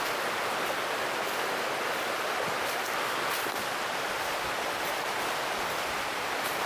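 Mountain stream rushing steadily, with a few light clicks over it, the sharpest about three and a half seconds in.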